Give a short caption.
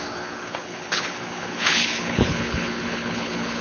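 1998 Gold Star 5,000 BTU window air conditioner running: a steady electrical hum from the compressor and fan with a constant rush of air, the unit now blowing cold.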